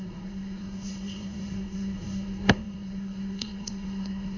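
Room tone with a steady low hum, broken by one sharp click a little under three seconds in and a few faint ticks just after.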